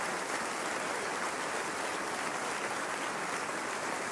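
Steady applause, a dense even patter of many hands clapping.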